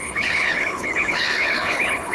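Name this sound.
birds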